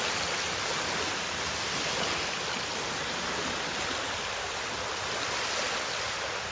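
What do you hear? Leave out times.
Small surf washing onto a shallow sandy beach.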